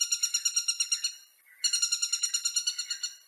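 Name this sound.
woodpecker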